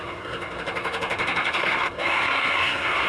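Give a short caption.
Wood lathe turning a walnut-and-epoxy vase blank, with a gouge cutting into the spinning wood.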